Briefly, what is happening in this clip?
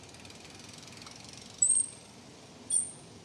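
Bicycle brakes squealing.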